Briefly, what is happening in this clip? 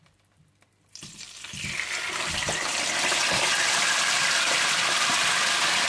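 Whole marinated chicken deep-frying in hot oil. After a near-silent start.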